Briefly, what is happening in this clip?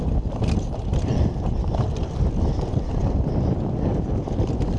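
Wind buffeting the camera microphone on a Kona Operator downhill mountain bike at race speed, with the tyres on dirt and many sharp knocks and rattles as the bike runs over rough ground.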